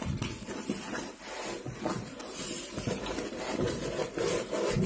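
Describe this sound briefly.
Hands opening a corrugated cardboard carton: flaps pulled back, with cardboard rustling and scraping and scattered knocks and taps.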